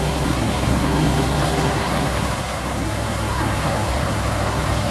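Single-engine propeller airplane's piston engine and propeller running steadily during the takeoff roll, heard from inside the cockpit.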